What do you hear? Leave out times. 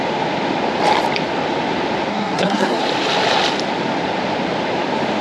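Mastallone mountain river rushing and flowing steadily over its bed.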